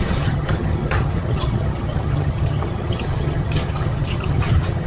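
Close-up mouth sounds of eating: wet chewing and lip smacks with scattered small clicks, and one low thump about four and a half seconds in.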